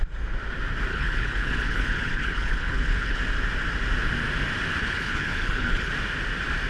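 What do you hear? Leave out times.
Longboard wheels rolling fast on coarse asphalt, a steady roar with wind rushing over the microphone.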